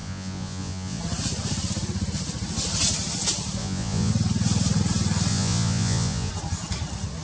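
A small engine running, a steady pulsing hum that grows louder for about two seconds past the middle, with a faint high hiss and a few short rustles above it.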